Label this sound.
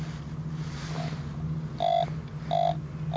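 metal detector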